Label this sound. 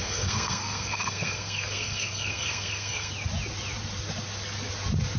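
animal call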